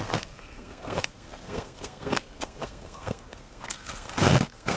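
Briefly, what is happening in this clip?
Shaved ice blocks crunching as they are bitten and chewed: a run of irregular, crisp crunches.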